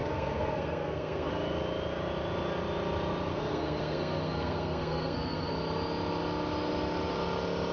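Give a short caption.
Diesel pulling-truck engine running steadily, with a thin whistle that climbs slowly and evenly in pitch.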